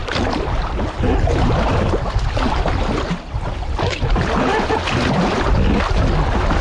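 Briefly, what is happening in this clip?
Kayak paddle strokes splashing and dripping in river water.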